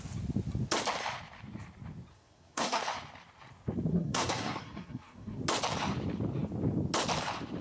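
Glock 22 .40 S&W pistol fired six times in slow, aimed succession, about a second and a half between shots, each crack trailing off in a short echo.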